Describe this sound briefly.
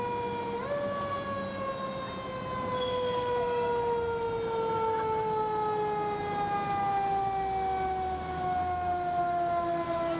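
Fire truck siren winding down.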